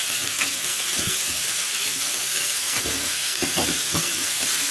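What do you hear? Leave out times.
Sliced vegetables sizzling steadily in a frying pan as they are stirred with a metal fork, with scattered light taps and scrapes of the fork against the pan.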